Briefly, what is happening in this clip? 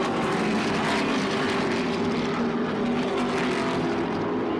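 NASCAR Xfinity Series stock cars' V8 engines running at racing speed, many engine notes overlapping, the pitch sweeping up and down as cars pass.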